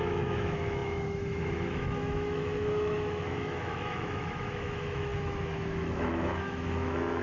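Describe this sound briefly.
Align T-Rex 500 electric radio-controlled helicopter in flight.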